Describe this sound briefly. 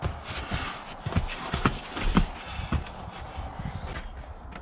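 Scattered knocks, thumps and scuffs of a person moving on hands and knees and pressing down a stiff rubber horse-stall mat laid on a pickup's rear cab floor.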